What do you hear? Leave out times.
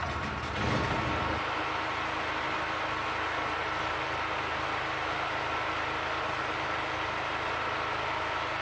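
A few sharp clicks.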